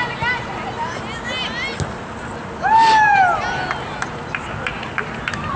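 High-pitched shouts from a soccer sideline, with one loud, long yell about two and a half seconds in. A single sharp knock comes just before it, and near the end there is a quick run of about seven sharp claps.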